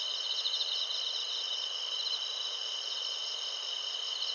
한밤중 곤충들 Midnight Insect-life
8월의 한밤줄 소리...
Chuncheon, Gangwon-do, South Korea, 22 August 2018